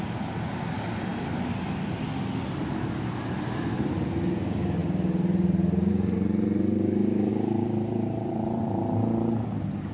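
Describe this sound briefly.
City street traffic: cars and motor scooters driving past.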